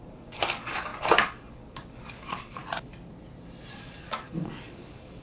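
Flush cutters snipping plastic zip ties, two sharp snips a little under a second apart, followed by a few light clicks of handling.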